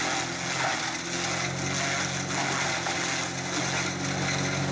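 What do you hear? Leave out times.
Electric-motor 9ZF-7 chaff cutter running under load, chopping green corn stalks fed into its hopper: a steady machine hum under a dense crunching rattle of cutting. The hum dips in pitch briefly a few times.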